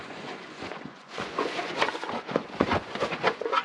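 Close rustling and sharp crackles of a plastic trash bag being handled and footsteps through dry brush and litter, growing busier about a second in.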